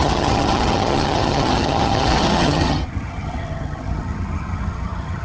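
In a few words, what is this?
car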